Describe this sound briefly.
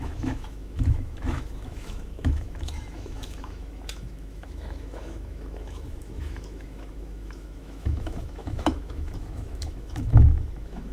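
Close-miked eating sounds: chewing and biting, with scattered sharp clicks and soft thumps as fingers mix rice and curry on a steel plate.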